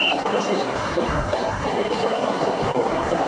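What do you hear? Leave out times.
Outdoor field-recording ambience with a steady background hiss and rumble.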